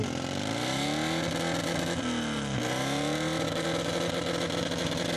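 Sidecar motorcycle engine revved hard, its pitch sinking and climbing again in long swells.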